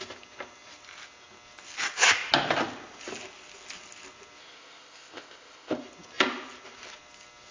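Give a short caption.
Hard plastic covers being handled and pressed back into place in an ATV's engine bay.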